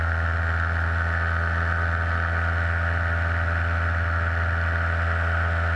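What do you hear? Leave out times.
Paramotor engine and propeller running at a steady throttle, a constant unchanging drone.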